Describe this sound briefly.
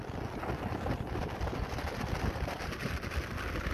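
Small boat running underway: a steady motor drone with wind rushing over the microphone.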